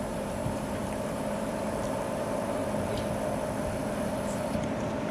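Tugboat engine running steadily, a constant droning hum as the boat churns the water.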